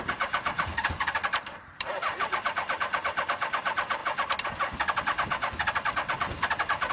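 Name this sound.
motorcycle starter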